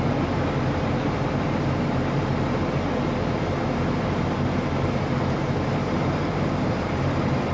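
Tractor engine and chaser bin unloading auger running steadily, heard from inside the tractor cab as barley is augered into a full field bin: a constant low hum over an even rushing noise.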